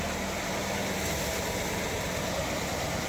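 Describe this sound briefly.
Tractor-driven wheat thresher running steadily at threshing speed: the tractor engine drones under load and the thresher hums with a steady whine, with no pauses.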